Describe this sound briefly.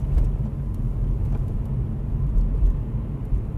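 Road and engine rumble inside the cabin of a 2016 Vauxhall Corsa 1.4-litre manual, steady and low, as the car speeds up from about 13 to 28 mph.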